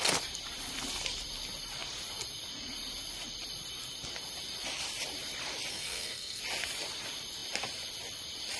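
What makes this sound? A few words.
insects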